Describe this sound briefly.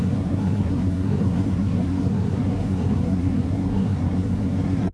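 A fishing trawler's diesel engine runs steadily under way, heard on board. Its low drone shifts abruptly in tone and level several times.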